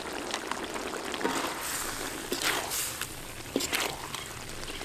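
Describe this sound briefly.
Chicken gizzards cooking in sauce in a wok over a charcoal stove, a steady sizzling, bubbling hiss.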